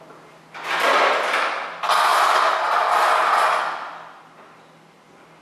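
A heavy wooden door being opened by its lever handle and swinging on its hinges: two rushing, noisy sounds, the second louder and longer, fading away by about four and a half seconds in.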